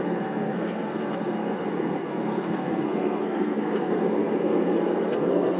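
A fast, high-pitched insect trill, pulsing about eight times a second, over a steady low rushing background noise that grows slightly louder; the trill stops shortly before the end.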